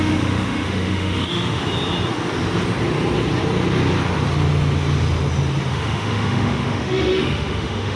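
Road traffic passing close by: the engines of vehicles, among them an auto-rickshaw and a car, running with a steady low hum, plus brief high tones about one and a half seconds in and again near the end.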